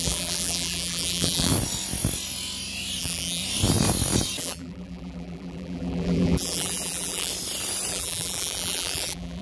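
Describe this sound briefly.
Electric grinding wheel spinning with a steel sickle blade pressed against it: a harsh, high grinding hiss that comes in spells over the motor's steady hum.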